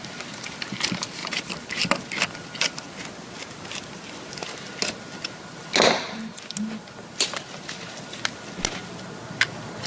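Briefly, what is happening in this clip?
Irregular light clicks and knocks of metal parts on a Graco Fusion AP spray gun being handled while its fluid manifold is taken off.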